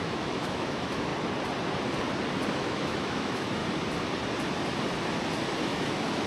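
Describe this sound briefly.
The Iller River in flood, high water rushing in a steady wash of noise that grows slowly louder.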